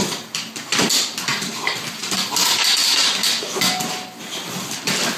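Scuffling and clattering on a hardwood floor as a boxer puppy pounces on and bites at a dust mop being pushed around: quick clicks of claws and knocks of the mop, with a longer stretch of scraping and swishing about halfway through.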